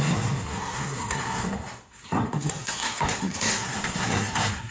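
Scissors slitting the packing tape along the top of a cardboard box, with scraping and crackling of tape and cardboard. It pauses briefly about two seconds in, then carries on with a few sharp snaps.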